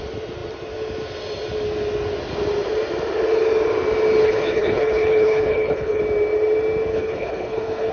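Boeing 737 MAX 8-200's CFM LEAP-1B turbofan engines running as the airliner lines up on the runway: a steady engine whine that grows louder about two and a half seconds in, with a higher whine joining it.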